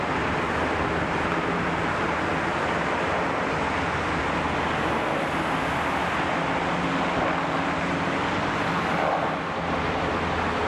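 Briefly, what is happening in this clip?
Several military helicopters flying over the city: a steady drone with a low hum that swells and fades several times, over a constant wash of noise.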